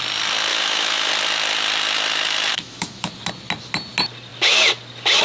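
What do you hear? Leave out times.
Handheld electric wood planer running as it is pushed along a plank.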